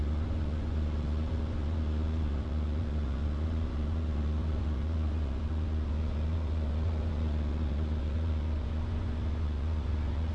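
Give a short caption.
Piper PA-28's four-cylinder piston engine and propeller droning steadily, heard from inside the cabin: a deep, even hum with a set of steady engine tones above it and no change in pitch.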